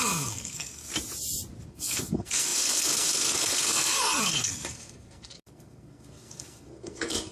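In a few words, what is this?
impact wrench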